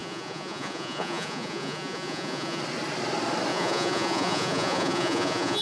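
A motor vehicle running nearby, its engine growing louder over the last few seconds. Near the end, a brief high-pitched squeal from a baby macaque.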